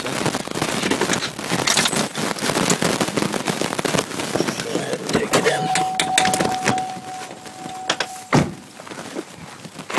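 Someone getting out of a car: handling noise, keys jangling and sharp clicks, then a steady warning tone from the car that stops as the door shuts with a thud a couple of seconds before the end.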